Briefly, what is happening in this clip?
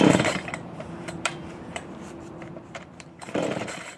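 Makita petrol chainsaw being pull-started from cold on choke.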